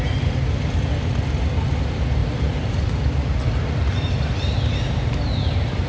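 Steady low wind rumble on the microphone. A few faint high chirping calls come about four seconds in, and one call slides down in pitch near the end.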